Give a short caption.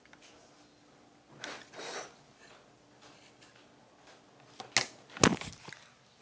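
Handling noise of the phone that is recording and the makeup in hand.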